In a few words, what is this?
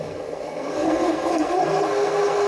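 lathe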